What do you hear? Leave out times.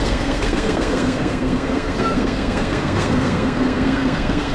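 Norfolk Southern double-stack intermodal freight train passing close by: a steady rumble of loaded well cars rolling on the rails, with frequent clicks and clatter from the wheels and couplings.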